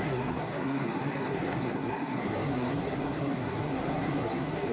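Steady cabin noise of a Boeing 757-204 in flight, heard from a seat over the wing: the even rumble of its Rolls-Royce RB211 engines and rushing air, with a faint steady whine.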